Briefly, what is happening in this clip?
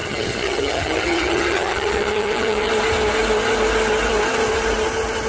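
Electric walk-behind cultivator.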